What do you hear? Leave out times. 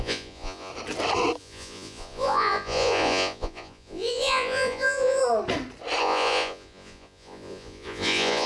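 A young child's voice making short wordless exclamations and babble.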